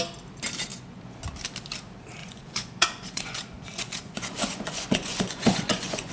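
Metal potato masher working boiled potatoes, butter and cream in a stainless steel saucepan: irregular clinks and knocks of the masher against the pot, coming faster in the second half.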